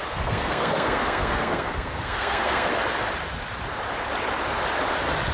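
Small bay waves washing on a sandy shore, a hiss that swells and fades, with wind gusting on the microphone.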